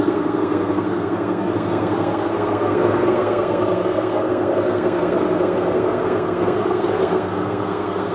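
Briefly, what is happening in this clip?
Crawler bulldozer engine running steadily, a dull muffled drone with no highs, as on an old film soundtrack.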